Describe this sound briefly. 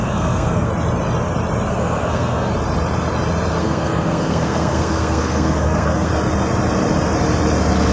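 Diesel engines of a jeepney and heavy trucks rounding a hairpin bend at low speed, a steady engine drone that drifts in pitch.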